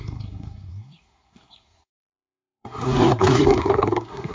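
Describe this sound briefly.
Lion roars.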